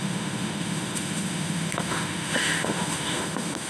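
Handling noise as the bass is unhooked: a few short, sharp clicks and taps, two of them close together near the end, over a faint steady low hum.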